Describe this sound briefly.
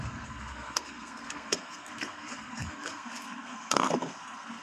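Scattered light clicks and taps of wires and a tool being worked at a switchboard's terminals.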